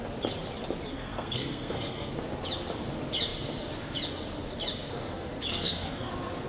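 A small bird chirping repeatedly: a run of short, high, downward-sliding chirps, roughly one or two a second, starting about one and a half seconds in and stopping about a second before the end, over a faint steady background.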